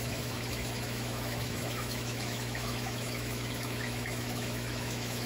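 Aquarium water bubbling and trickling steadily from the tank's air stream, with a low steady hum underneath.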